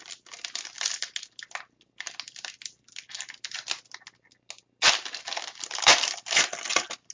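Crinkling of a trading-card pack's foil wrapper as it is torn open and the cards are pulled out, in irregular rustles that are loudest in the second half.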